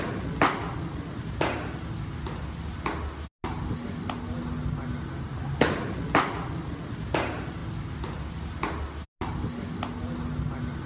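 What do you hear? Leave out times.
Baseballs smacking into catchers' leather mitts.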